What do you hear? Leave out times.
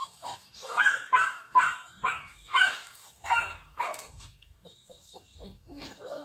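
Young pit bull puppies whimpering, squealing and yelping as they scuffle together.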